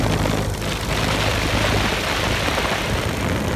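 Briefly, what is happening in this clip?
Small two-stroke engine of a Weedhopper ultralight running steadily in flight, heard from on board with heavy wind rushing over the microphone.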